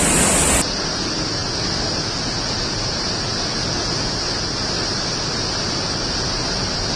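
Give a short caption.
A 15 m high, high-flow waterfall pouring into its plunge pool: a steady rush of falling water.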